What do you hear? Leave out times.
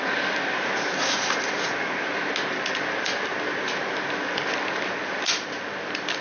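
Sharp clicks of a Capdase Alumor metal phone case being snapped and pressed onto a BlackBerry Torch 9800.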